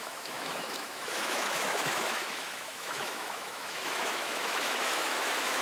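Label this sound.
surf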